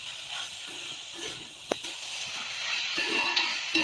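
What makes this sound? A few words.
frying food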